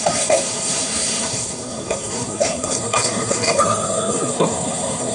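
Scattered clinks and knocks of cookware as stir-fried beef is scraped out of a wok into a bowl. A few of the knocks ring briefly, and the sharpest comes near the end.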